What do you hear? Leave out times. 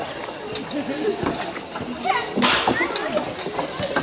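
Indistinct voices of adults and children talking and calling out, with a few sharp knocks.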